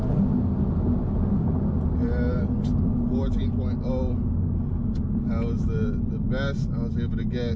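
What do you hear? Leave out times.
Honda Civic Type R (FL5) 2.0-litre turbocharged four-cylinder heard from inside the cabin on a standing-start launch.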